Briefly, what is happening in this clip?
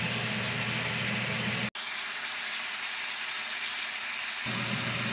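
Chicken thighs sizzling in a frying pan, a steady hiss.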